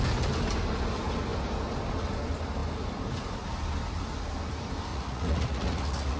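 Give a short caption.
Steady low road and tyre rumble inside the cabin of a moving Olectra C9 battery-electric bus, with a few faint rattles.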